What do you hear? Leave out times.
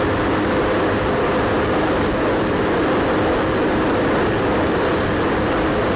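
Yamaha R1 sportbike's inline-four engine running at high revs under hard acceleration toward top speed, about 225 to 300 km/h, with heavy wind rush on the microphone.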